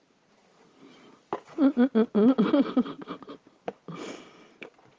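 A woman's voice murmuring indistinctly for about a second and a half, followed by a short breathy sound.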